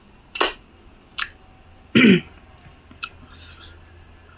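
Close-up mouth sounds of a person eating: a few sharp smacks and clicks spaced roughly a second apart, the loudest about two seconds in.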